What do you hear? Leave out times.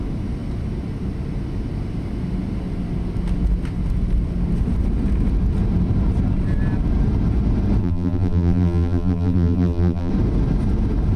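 Cabin noise of a Boeing 737-800 landing, heard beside its CFM56-7B engine: steady engine and airflow noise.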